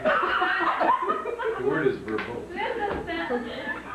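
Classroom talk and chuckling: several voices speaking at once, with snickers of laughter.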